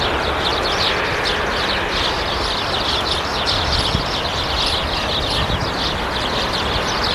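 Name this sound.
bird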